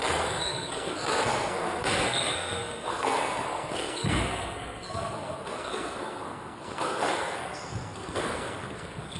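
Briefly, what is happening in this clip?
Squash rally.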